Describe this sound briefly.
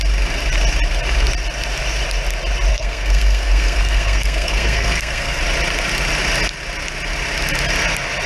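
Racing go-kart engine running under power, heard from on board the kart, over a steady hiss of wind and wet-track spray.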